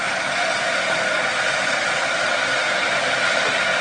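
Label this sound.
pot on stove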